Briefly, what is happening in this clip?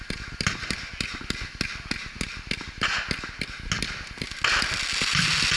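Fireworks display: clusters of sharp bangs as aerial shells burst.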